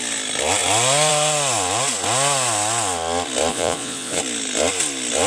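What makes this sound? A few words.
chainsaw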